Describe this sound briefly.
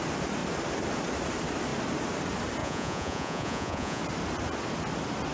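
Sea surf breaking and washing up a beach.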